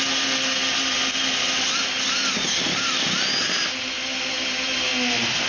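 Power drill running a 3/8-inch bit through a metal van roof, enlarging a pilot hole to full size. The motor hums steadily, with a few brief squeaks from the bit in the metal partway through, and it stops near the end.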